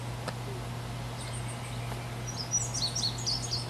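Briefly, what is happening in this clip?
Outdoor ambience.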